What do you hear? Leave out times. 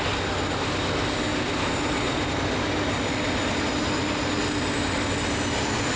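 Diesel-hauled freight train approaching and rolling past with loaded ballast hopper cars: a steady low locomotive engine drone under the rumble of wheels on rail, with thin high wheel squeal.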